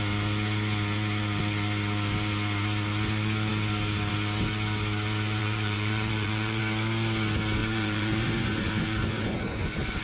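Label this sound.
ice auger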